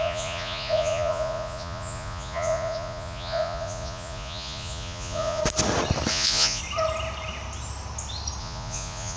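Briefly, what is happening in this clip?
Beagles baying as they run a rabbit's scent trail.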